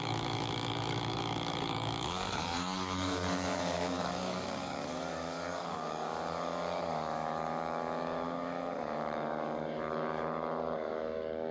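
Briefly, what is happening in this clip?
Motorcycles drag racing: a pair of bikes accelerates hard down the strip, climbing in pitch, and fades away.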